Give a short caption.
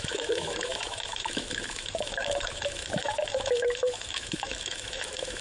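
Underwater water noise heard through a waterproof camera housing: sloshing and rumbling with irregular bubbly gurgles and scattered clicks and knocks as the diver moves.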